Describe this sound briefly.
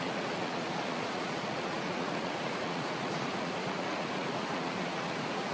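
Urlătoarea waterfall and its mountain stream rushing down over rocks: a steady, unbroken rush of falling water.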